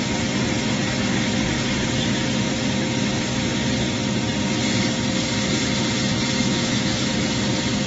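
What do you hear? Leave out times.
A trimming blade shaving a porcelain cup as it turns on a potter's wheel: a steady scraping hiss over a steady motor hum, the early rough stage of trimming an eggshell-thin cup.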